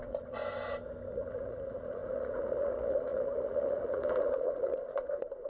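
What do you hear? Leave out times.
Underwater sound of a swimming pool as heard by a camera under the surface during underwater hockey.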